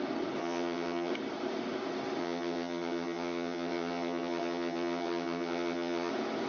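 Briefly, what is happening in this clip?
Steady electric hum and whir of a Centram low-floor tram's onboard equipment heard inside the driver's cab, several steady tones over an even fan-like noise with no change in pitch.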